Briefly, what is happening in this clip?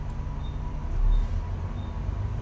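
Diesel bus engine and drivetrain heard from inside the upper deck of a double-decker, running continuously with its note rising and falling as the bus slows and pulls away through roundabouts.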